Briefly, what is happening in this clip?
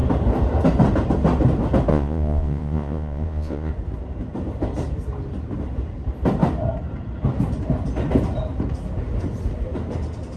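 Seibu 30000 series electric train running, heard from the cab.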